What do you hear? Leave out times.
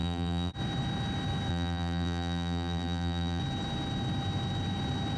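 Helicopter in flight, heard from inside the cabin: loud, steady engine and rotor noise with a constant high whine.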